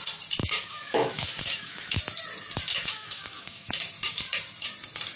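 Mustard, fenugreek and cumin seeds sizzling in hot oil: a steady hiss with sharp, irregular pops and crackles, the spluttering of a tempering.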